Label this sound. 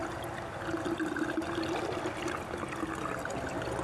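water splashing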